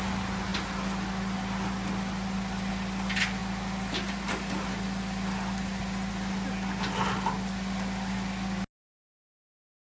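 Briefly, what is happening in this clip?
Diesel engine of a flatbed recovery truck running steadily.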